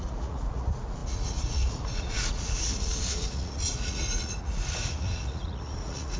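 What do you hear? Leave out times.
Hands scraping and rubbing small metal garden tools.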